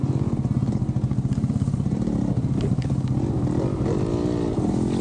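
Motorcycle engine running at low trail speed, a steady pulsing note whose pitch swells up and falls back once about three and a half to four and a half seconds in. A few sharp knocks and clatter sound around two and a half seconds in and near the end.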